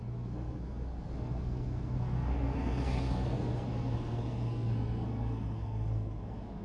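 A motor vehicle passing by: a steady engine hum and noise that swell to a peak about three seconds in, then fade out after about six seconds.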